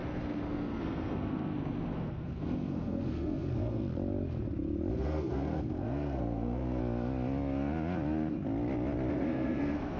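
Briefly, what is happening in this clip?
Piranha P190 pit bike's single-cylinder four-stroke engine being ridden hard, its revs climbing and dropping again and again through the gears, heard close up from the bike.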